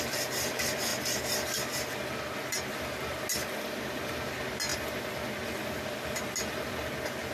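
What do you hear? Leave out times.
Small paneer balls shallow-frying in a little oil in an iron kadhai.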